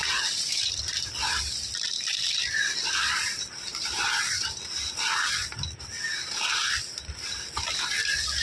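Crispy golden-fried onions crushed and rubbed by hand on a steel plate: irregular dry crackling and rustling, with fingers scraping on the metal.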